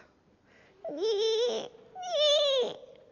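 A woman's voice imitating the awful squeal of a runt piglet: two wavering, whining cries about a second apart, the second falling away at its end.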